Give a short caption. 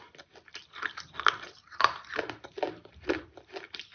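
A person biting off and chewing something hard and brittle, with irregular loud crunches throughout.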